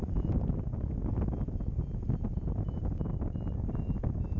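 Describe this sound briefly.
Wind buffeting the camera microphone during a tandem paraglider flight, a steady low rush.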